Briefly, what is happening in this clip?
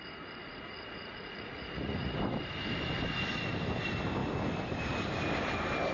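Airbus A319-111's twin CFM56-5B turbofans at takeoff thrust.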